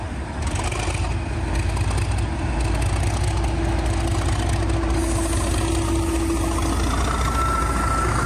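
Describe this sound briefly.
Class 37 diesel locomotive 37510.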